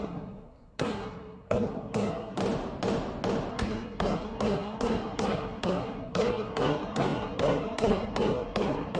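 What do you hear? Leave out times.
A ball-peen hammer tapping a screw into a wall.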